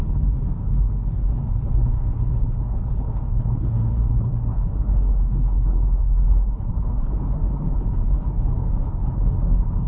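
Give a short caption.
Toyota Fortuner 2.7 naturally aspirated petrol engine and road rumble while driving.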